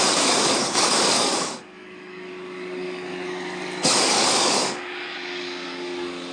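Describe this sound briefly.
Hot-air balloon's propane burner firing in short blasts, a loud hiss.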